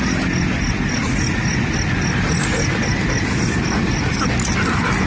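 Outdoor ambience: a steady low rumble with a faint high chirp repeating about three times a second.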